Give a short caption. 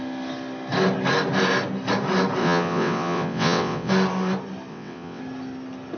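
Pressure washer spraying a car in repeated bursts, its pump motor humming with each burst.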